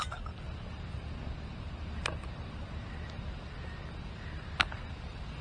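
A few light clicks and clinks from a camp cooking pot's wire bail handle as the pot is lifted off a small burner, the sharpest cluster near the end, over a steady low rumble.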